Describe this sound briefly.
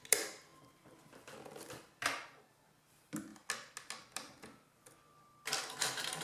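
Snap Circuits pieces being snapped together and onto the clear plastic base grid: irregular sharp plastic clicks and snaps with light clatter of parts being handled, coming in clusters with short pauses between.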